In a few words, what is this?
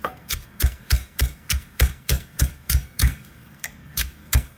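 mortar and pestle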